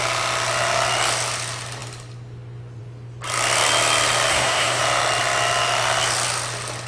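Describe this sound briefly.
Electric carving knife sawing through a smoked brisket, switched on and off.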